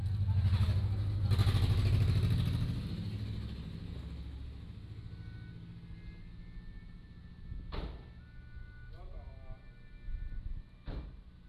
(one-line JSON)
{"title": "Lanyu Airport, Taiwan - At the airport", "date": "2014-10-28 13:41:00", "description": "At the airport", "latitude": "22.03", "longitude": "121.54", "altitude": "13", "timezone": "Asia/Taipei"}